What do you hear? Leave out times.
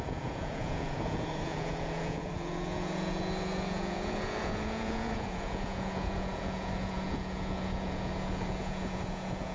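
Suzuki Bandit 600 N's inline-four engine running at road speed under heavy wind noise.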